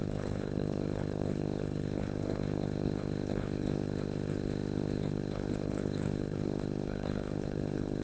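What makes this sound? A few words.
hum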